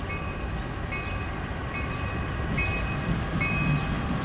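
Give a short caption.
Union Pacific diesel locomotives hauling a freight train pass close by, sounding the multi-chime horn in three blasts.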